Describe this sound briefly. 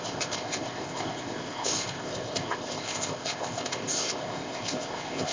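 Cooking oil heating in a wok for a stir-fry, crackling irregularly, while a metal spatula spreads it around with small scrapes and clinks.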